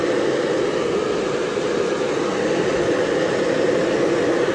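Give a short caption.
Hair dryer blowing with a steady, even rush of air while drying a freshly bathed dog's coat.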